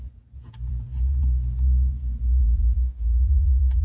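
Low rumble from handling noise, as the pouch is held and moved close to the recording device. There is a short break about three seconds in.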